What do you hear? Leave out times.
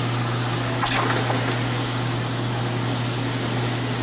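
Chicken stock boiling and sizzling steadily in a hot sauté pan of browned butter, chicken, bacon and spinach, added to stop the butter from burning. A steady low hum runs underneath.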